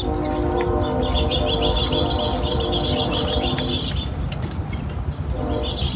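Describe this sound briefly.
Small birds chirping faintly, short high calls scattered through.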